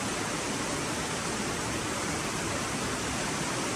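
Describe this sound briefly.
Heavy rain falling steadily, a loud, even rushing hiss.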